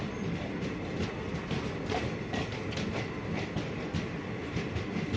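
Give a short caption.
Passenger train coach running along the track, heard from aboard: a steady rumble from the wheels and running gear, with frequent sharp, irregular clicks and clatter from the wheels on the rails.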